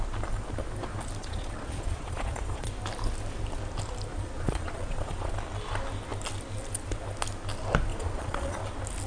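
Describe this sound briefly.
A person chewing mouthfuls of rice and egg curry, eaten by hand, with small clicks from the mouth throughout.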